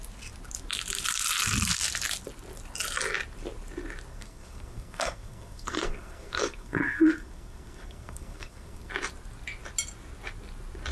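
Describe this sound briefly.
Close-miked ASMR eating of crispy fried chicken.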